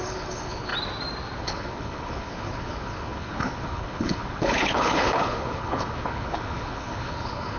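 Steady outdoor background noise with a few faint bird chirps. About five seconds in comes a brief loud hiss that ends in a sharp click.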